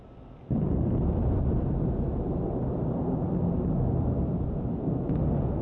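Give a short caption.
Thunder rumbling and dying down.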